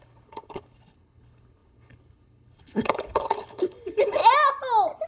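A girl's wordless vocal reaction to tasting a Bean Boozled jelly bean: after a few faint clicks, it begins loudly about two and a half seconds in and ends in a drawn-out cry that rises and falls in pitch.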